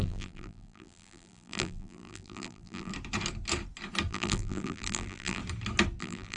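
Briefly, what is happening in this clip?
Irregular metallic clicks and taps as the drawbar of an Emco FB2 milling machine is unscrewed and an MT2 Morse-taper drill chuck arbor is freed and pulled out of the quill.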